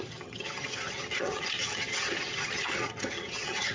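Wooden spoon stirring melting margarine, sugar and syrup in a stainless steel pot, scraping around the pot with a few knocks against its side.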